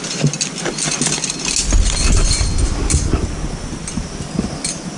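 Metal climbing gear jangling and clicking, with knocks of hands or shoes against the rock. A heavy muffled thump comes about two seconds in, with a cluster of loud clicks over the next second.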